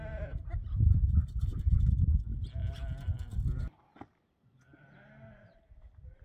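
Goats bleating: a wavering bleat at the start and another about two and a half seconds in, over a loud low rumble that cuts off about three and a half seconds in. After that come fainter bleats.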